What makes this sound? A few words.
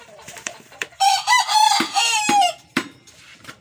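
rooster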